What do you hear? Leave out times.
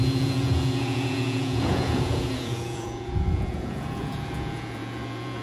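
CNC milling machine running with flood coolant spraying over the cut as a ball end mill radiuses the edge of a knife blade.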